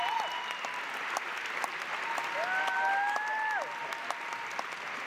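Audience applauding, with a high pitched whoop over the clapping about two and a half seconds in that drops away at its end.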